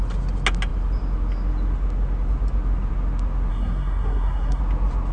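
Car engine idling, heard from inside the cabin as a steady low hum, with a few light clicks and taps; the sharpest comes about half a second in.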